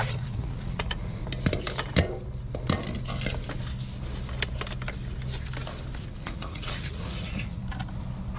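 Drain jetter's engine running with a steady low hum, with scattered sharp clicks and knocks of hose and gear being handled. A hiss cuts off just after the start.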